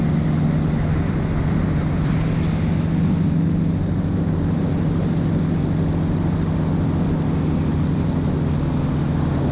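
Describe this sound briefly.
Paramotor engine and propeller running steadily in flight at a constant pitch, heard from on board.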